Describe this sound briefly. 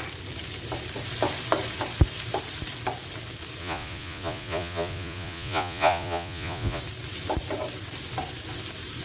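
Onion and bell pepper sizzling in a nonstick wok while a wooden spatula stirs them, with a steady hiss of frying and scattered scrapes and taps of the spatula against the pan.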